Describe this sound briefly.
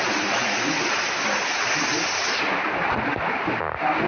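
Steady rush of water running and splashing in a rock-and-aquarium water feature.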